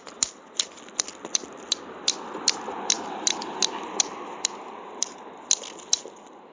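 Sharp cracks of a dry stick being snapped into pieces, about two a second. Under them a pickup truck drives past, its noise swelling to a peak about three seconds in and then fading.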